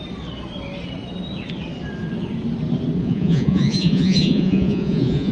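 Several birds chirping and whistling in short notes, some sliding up or down in pitch. A low rumble builds from about halfway through and is loudest about three and a half to four and a half seconds in.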